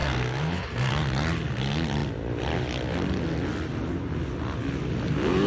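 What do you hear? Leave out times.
450-class motocross bike engines racing, the pitch climbing and dropping again and again as the throttle is worked and gears change.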